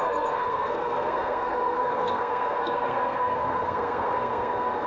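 2018 RadRover electric bike under way: a steady whine from its geared hub motor over a constant hiss of tyre and wind noise.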